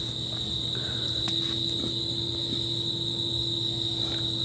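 A steady, unbroken high-pitched insect trill over a faint low hum.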